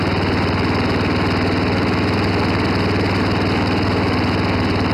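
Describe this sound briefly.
Engine of a 10–12 horsepower Massey Ferguson garden tractor running steadily and loud as the tractor is driven along, heard from the driver's seat.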